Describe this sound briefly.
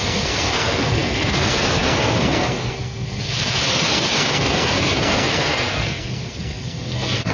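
Small sea waves washing in at the water's edge.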